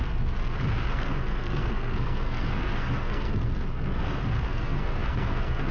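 Torrential rain beating on a car's windscreen and roof, heard from inside the car: a loud, steady rush with a deep rumble underneath.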